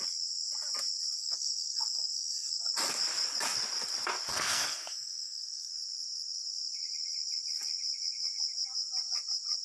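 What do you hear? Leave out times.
Steady high-pitched chorus of tropical insects, over scattered knocks and thuds from oil-palm harvesting with a long-pole sickle.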